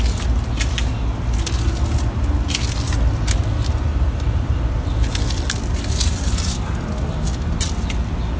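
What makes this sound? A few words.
ambient noise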